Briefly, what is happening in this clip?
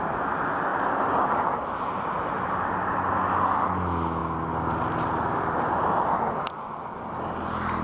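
Road traffic passing close by: a steady rush of vehicle noise.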